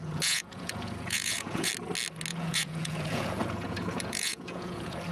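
Fishing reel ratcheting in short, irregular spurts as a big chinook salmon is played on the line. Under it runs the steady low hum of the boat's motor.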